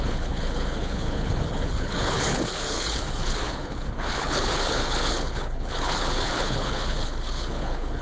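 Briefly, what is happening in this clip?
Heavy storm rain and wind beating on a car's roof and windows, heard from inside the cabin.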